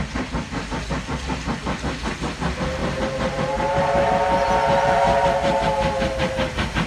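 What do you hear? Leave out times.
Two steam locomotives, NSWGR C35-class 3526 and D59-class 5917, double-heading and approaching. Their quick, even exhaust beats grow louder throughout.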